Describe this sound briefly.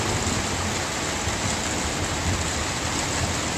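Steady rain falling.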